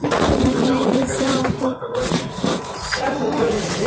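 Indistinct children's voices, with a burst of rustling from the phone being handled about a third of a second in.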